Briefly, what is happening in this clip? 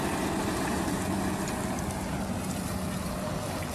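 Boom truck carrying a National Crane boom driving off: its engine running with a steady low hum over broad road noise, slowly fading as the truck pulls away.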